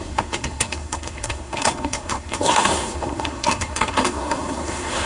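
Irregular sharp clicks and knocks of hands handling a car's dash gauge pod, the pulled-out gauge and its plastic wiring-harness plug, with two louder knocks in the middle.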